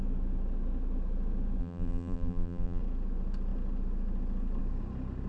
Sound effects > Vehicles
Ride in an old bus with a pickup microphone
1. Microphone attached to the window 2. Microphone attached to the side wall 3. Microphone attached to the floor Gear: - Tascam DR100 Mk3 - AKG C411 pickup microphone
Ride, Vehicles, Bus, AKGC411